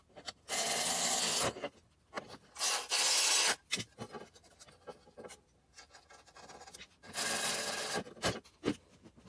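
Cordless electric ratchet running in three short bursts, about a second each, the last near the end, driving in the bolts that hold a new stator in an ATV engine's side cover. Small clicks and knocks of the parts being handled come between the bursts.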